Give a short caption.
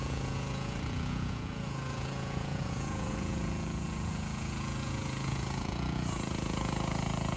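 The Rato 420cc single-cylinder gas engine of a Machpro MP15 mini excavator runs at working speed while the machine swings and works its arm.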